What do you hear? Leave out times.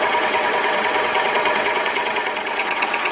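Huxtable hot air (Stirling-type) model engine running steadily, its moving parts giving a fast, even mechanical clatter.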